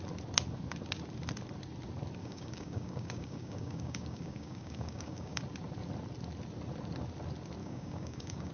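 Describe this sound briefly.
Campfire of burning firewood crackling.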